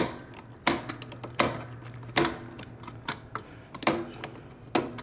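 Sharp metallic clicks, one every second or so with a short pause midway, as a hand nut driver turns and tightens the screw holding the electrical junction box to the dishwasher's sheet-metal frame.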